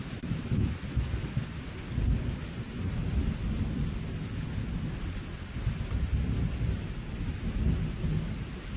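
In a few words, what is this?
thunderstorm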